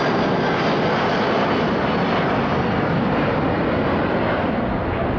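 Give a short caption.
Airbus A330-300's Pratt & Whitney PW4000 turbofans at takeoff thrust as the airliner climbs out past overhead: loud steady jet noise with a high whine that slowly falls in pitch.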